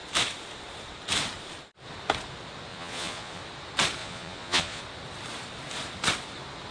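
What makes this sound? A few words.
knocking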